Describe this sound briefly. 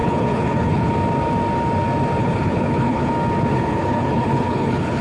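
Helicopter engine and rotor running steadily, heard from inside the cockpit: a constant low rumble under a steady high whine.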